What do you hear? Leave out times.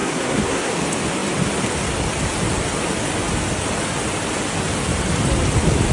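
Heavy rain pouring down onto a flooded street: a steady, dense hiss of downpour.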